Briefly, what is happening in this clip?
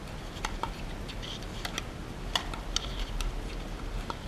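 Pickleball rally.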